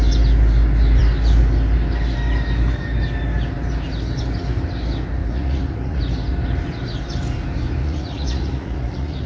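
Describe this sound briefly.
Whiteboard marker squeaking in many short strokes as words are written, over a steady low rumble and faint hum.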